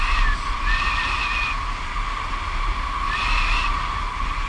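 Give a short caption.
Airflow rushing over the action camera's microphone in tandem paraglider flight.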